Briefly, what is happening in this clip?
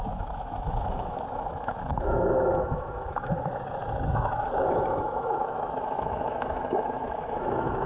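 Underwater sound picked up by a GoPro inside its waterproof housing.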